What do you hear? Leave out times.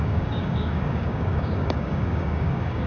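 Cricket bat striking the ball in practice nets.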